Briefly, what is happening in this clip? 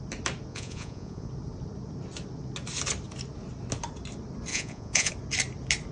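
A colored pencil being sharpened in a small handheld sharpener.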